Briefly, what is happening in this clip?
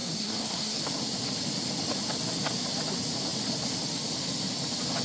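Steady hiss of a glassworking bench torch's flame while a glass rod is heated in it, with a few faint ticks.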